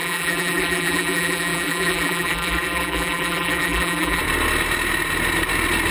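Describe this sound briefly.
A caged racing kart's engine running hard and steady through the race, heard on board the kart, its pitch staying nearly even.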